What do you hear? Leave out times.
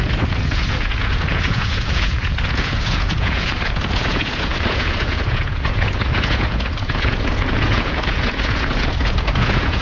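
Loud, steady wind rumble buffeting the camera microphone during a fast mountain-bike descent.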